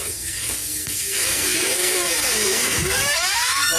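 A long wavering cry that swoops slowly up and down in pitch, starting a little over a second in.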